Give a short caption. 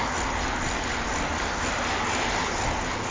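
Road noise heard from a moving bicycle: wind rumbling over a clip-on lavalier mic.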